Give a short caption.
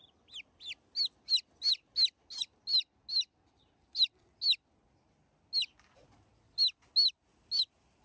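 A domestic chicken chick peeping.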